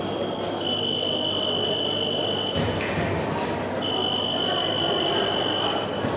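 Electric fencing scoring machine sounding its long steady touch signal three times, each for about two seconds, over a constant hall murmur.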